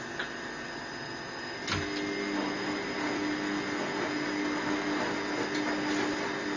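Steady machine hum with hiss, like a small motor running. A knock comes about one and a half seconds in, after which the hum grows a little louder and a clear tone stands out in it.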